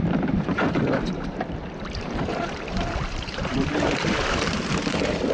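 Water splashing and dripping as a wire-mesh fish pot is hauled up out of the sea over the side of a small boat, with a few knocks of its frame against the boat and wind on the microphone.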